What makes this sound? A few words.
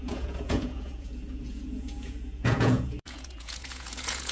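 burger wrapper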